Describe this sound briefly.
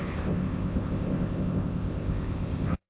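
Steady running noise of a delivery scooter riding through city street traffic.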